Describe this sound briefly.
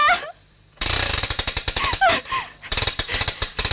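A woman screams and cries out in distress over a rapid, continuous mechanical rattle.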